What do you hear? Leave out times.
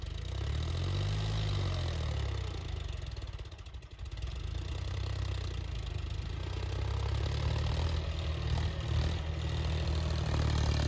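John Deere tractor's diesel engine running under load as it pulls a cultivator through ploughed soil.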